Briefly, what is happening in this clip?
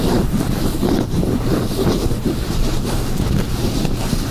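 Close-miked ASMR trigger sounds: a run of irregular soft clicks and pops, a few of them sharper, over a steady low hum.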